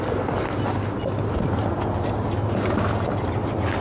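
Footsteps and rustling through dry brush and branches, with a few light snaps and clicks, over a faint steady hum.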